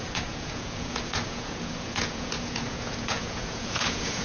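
Irregular sharp clicks and ticks, about eight in four and a half seconds, the loudest near the end, over a faint steady low hum.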